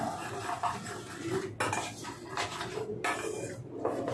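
A spoon clinking against a metal mixing bowl: a handful of sharp clinks about a second apart, with light scraping in between.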